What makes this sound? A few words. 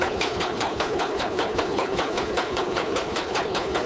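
power hammer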